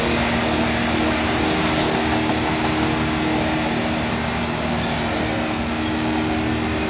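Double-stack intermodal freight train's well cars rolling past on the rails: a steady, even rumble and rush of wheels on track, with a few steady held tones humming underneath.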